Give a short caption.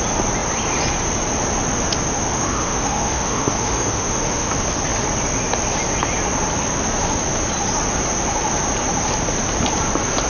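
Steady, shrill drone of an insect chorus running without a break, with a few faint clicks.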